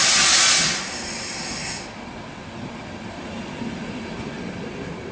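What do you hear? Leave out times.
A loud burst of compressed air hissing from the pneumatic system of an ÖBB double-deck regional train standing at the platform.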